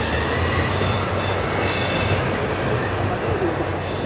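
A diesel railcar passing on the Tadami Line with a steady rumble and low engine hum, and high-pitched wheel squeal that comes and goes.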